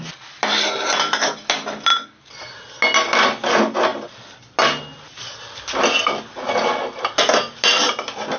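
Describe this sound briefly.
Steel square tubing clanking and scraping as lengths are handled and laid on a steel-topped worktable.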